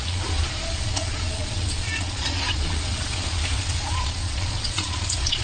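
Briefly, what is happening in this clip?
Potato cutlets deep-frying in hot oil in a kadhai: a steady sizzle with scattered crackles and pops, while a slotted metal spoon turns them in the pan. A steady low hum runs underneath.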